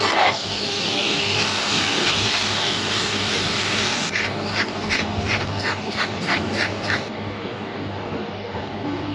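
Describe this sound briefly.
Kitchen cooking sounds: clicks and knocks of dishes, containers and utensils.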